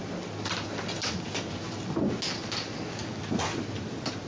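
Scattered light clicks and taps, about seven at uneven spacing with a slightly heavier knock about one and a half seconds in, from cats pouncing on a feather wand toy on a tile floor.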